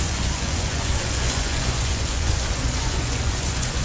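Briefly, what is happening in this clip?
Rain falling steadily, with a constant low hum underneath.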